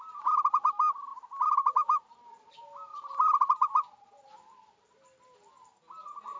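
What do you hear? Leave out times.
Zebra dove (perkutut) cooing.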